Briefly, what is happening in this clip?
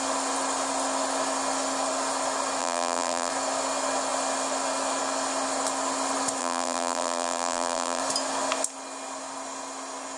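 Łucznik hot-air popcorn maker running with a steady fan hum, heating up before the kernels start to pop.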